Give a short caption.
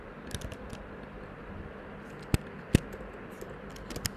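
Typing on a computer keyboard: scattered keystrokes.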